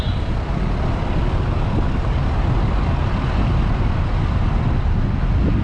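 A road vehicle driving: a steady, even low rumble of engine and road noise.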